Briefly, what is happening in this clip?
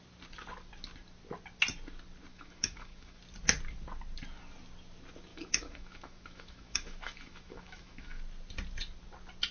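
Chewing soft, juicy canned pineapple rings topped with mustard, with a metal fork clicking and scraping against the plate at irregular moments.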